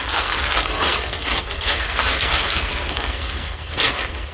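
Packaging rustling and crinkling in irregular faint crackles as a folded t-shirt is unwrapped and shaken out, with one sharper crackle about four seconds in.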